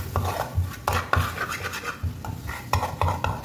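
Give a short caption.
Metal spatula stirring and scraping a wet onion-and-chilli masala around a frying pan in quick irregular strokes, the masala sizzling with a splash of water just added.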